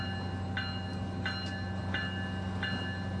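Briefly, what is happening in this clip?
Railpower diesel genset locomotive running.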